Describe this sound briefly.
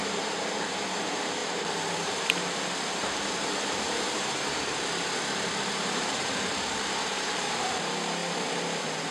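Backpack disinfectant sprayer running: a steady hiss of spray from the wand.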